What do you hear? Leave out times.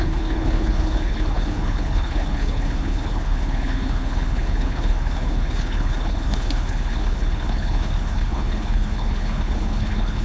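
An engine running steadily at idle.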